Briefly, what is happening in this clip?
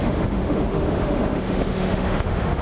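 DJI Phantom 2 quadcopter's motors and propellers whirring, recorded by the camera riding on the drone, with wind rushing over the microphone.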